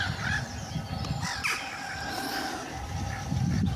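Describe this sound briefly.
Several harsh, crow-like caws.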